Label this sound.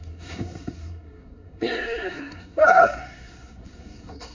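voice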